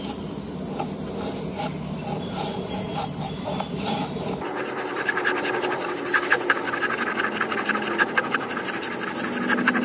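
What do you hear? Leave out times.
Thin wooden sticks drawn over and over against the edge of a Cold Steel Recon Scout fixed-blade knife that is wedged in a stump, shaving off feather-stick curls: a run of faint scraping strokes.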